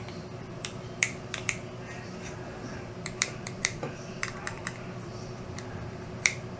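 Sparse, faint clicks and taps of a small screwdriver and a 3D-printed plastic Morse key body being handled while screws are driven into the plastic.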